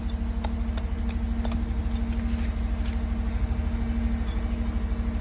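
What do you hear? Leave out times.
A steel rock pick striking and chipping hard lava rock, a series of sharp metallic taps in bunches with short pauses between them. A steady low hum runs underneath.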